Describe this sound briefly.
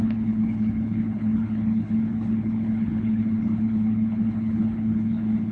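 Cabin noise inside a Boeing 777-300ER taxiing on the ground, its GE90-115B engines at idle, with a steady low hum.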